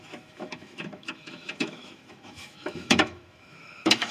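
A metal tool knocking and scraping against the inner sheet metal of a Ford E350 van's rear cargo door: a string of light clicks and knocks, with the loudest knocks about two and a half and three and a half seconds in.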